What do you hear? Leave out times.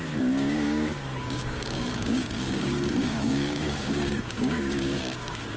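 300 cc two-stroke dirt bike engine revving up and down again and again as the throttle is opened and closed.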